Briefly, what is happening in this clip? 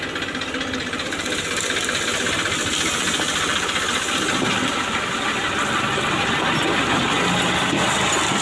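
Massey Ferguson tractor's diesel engine running as it hauls a loaded trailer along a dirt track, growing louder as it draws near.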